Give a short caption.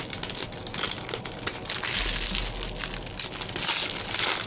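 Foil wrappers of hockey card packs crinkling as they are torn open and emptied by hand.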